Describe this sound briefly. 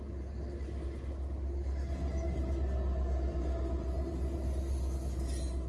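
Freight train passing at close range: coal hopper cars rumbling and clattering over the rails.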